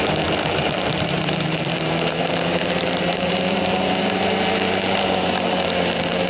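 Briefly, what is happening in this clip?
Snowmobile engine running steadily at trail speed over a constant rush of track and wind noise.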